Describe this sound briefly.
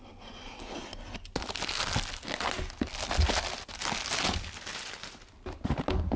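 Plastic shrink wrap being slit with a knife and torn off a cardboard graphics card box, crinkling and crackling.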